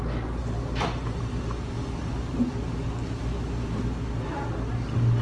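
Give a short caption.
A person eating chicken wings close to the microphone: chewing and mouth sounds with scattered short clicks and smacks.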